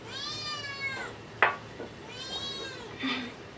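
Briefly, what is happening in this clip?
A cat meowing over and over: drawn-out meows that rise and fall in pitch, about four of them.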